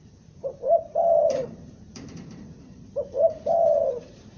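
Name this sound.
dove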